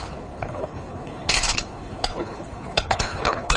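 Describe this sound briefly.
Kitchen utensils clinking and knocking against plates and a glass bowl while food is served, a scattered run of light clinks with the last one ringing on briefly.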